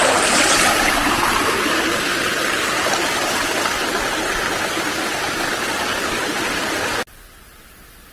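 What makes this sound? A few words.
stream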